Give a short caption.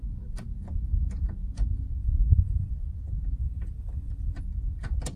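Hands working on wiring and trim under a pickup truck's seat.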